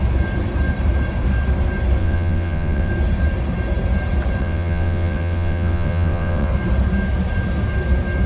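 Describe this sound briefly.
Empty covered hopper cars of a long freight train rolling past, a steady rumble of steel wheels on rail with a faint steady high-pitched tone running through it.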